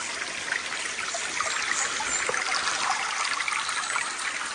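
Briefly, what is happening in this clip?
Shallow rocky rainforest creek trickling and burbling over stones: a steady, gentle water sound.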